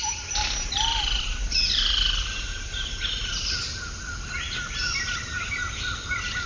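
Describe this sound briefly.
Rainforest soundscape: many different birds calling and chirping in short phrases over a steady high insect drone and a rapidly pulsing trill.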